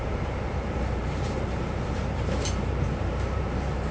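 Cabin sound of a moving Alstom Coradia LINT 54 diesel railcar: a steady low running rumble of engine and wheels on the track, with two brief faint high ticks in the first three seconds.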